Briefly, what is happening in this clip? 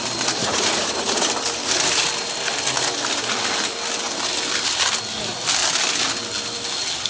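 Upright bagless vacuum cleaner running on carpet, its brushroll crunching through scattered dry debris. Steady motor hum and rush of air with constant crackling, clicking and rattling as the bits are sucked up.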